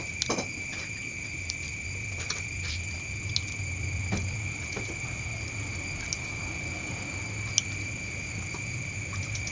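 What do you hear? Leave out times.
Steady high-pitched trilling of a cricket.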